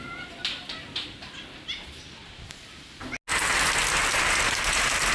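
Heavy rain of a sudden storm, a loud steady hiss, starting abruptly about three and a half seconds in. Before it there is quieter outdoor ambience with a few short, faint chirps.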